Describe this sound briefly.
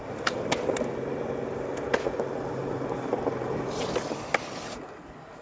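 Skateboard wheels rolling on concrete in a steady rumble, broken by several sharp clacks of the board hitting the ground.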